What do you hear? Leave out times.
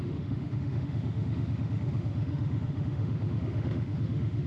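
Motorcycle engine running steadily as the bike rides along, heard from the rider's position.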